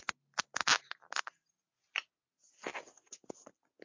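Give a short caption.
Handling noise of a phone being picked up and carried: fingers scratching and knocking against the phone near its microphone.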